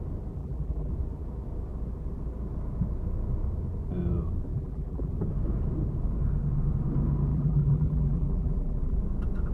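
Lorry's diesel engine idling with the truck at a standstill, a steady low rumble.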